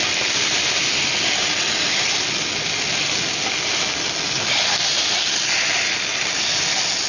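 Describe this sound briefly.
Thick slices of pork belly sizzling steadily in a hot frying pan.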